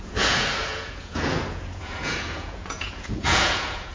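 Loose sheet-metal car body panels clattering and scraping as they are shifted in a pile of scrap parts. There are four noisy bursts, and the first and last are the loudest.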